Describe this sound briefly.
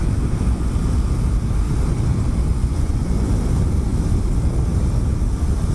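Single-cylinder Honda CBR sport bike ridden at speed: a steady, loud rush of wind on the on-bike microphone with the engine running underneath.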